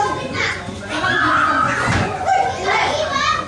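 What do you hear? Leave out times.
Children's voices and chatter mixed with adults talking in a room.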